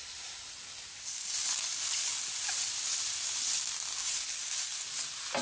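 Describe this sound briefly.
Baby spinach and chopped shiitake mushrooms sizzling in a hot stainless steel sauté pan.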